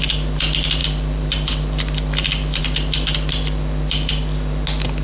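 Panasonic GH5's rear control dial clicking through its detents as it is turned to scroll a menu list: a series of small, irregularly spaced clicks, some in quick runs.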